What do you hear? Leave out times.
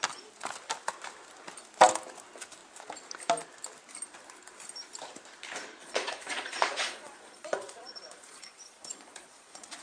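Horse's hooves walking on sandy arena ground, with scattered clicks and a few sharp, hollow knocks as the hooves strike wooden ground poles and step onto a wooden platform.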